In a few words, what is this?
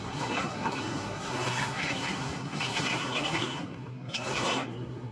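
sail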